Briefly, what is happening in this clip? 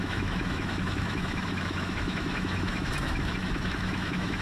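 Single-cylinder diesel engine of a Kubota ZT155 walking tractor idling steadily at an even, constant speed, with its knocking diesel beat.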